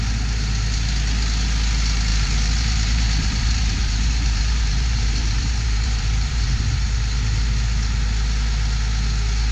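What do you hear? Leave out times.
Diesel engines of farm machinery.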